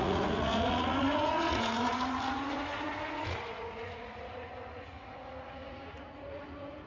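Audi TT drag car accelerating hard down the strip at full throttle. The engine note climbs through each gear and drops back at each upshift, then fades as the car pulls away down the track.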